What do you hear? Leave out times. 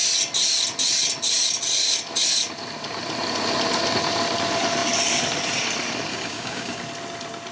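Belt-driven abrasive grinding wheel sharpening a sawmill band saw blade tooth by tooth.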